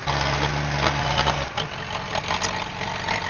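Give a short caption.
Diesel engines running: a skid steer idling close by while a small crawler dozer works and moves nearby.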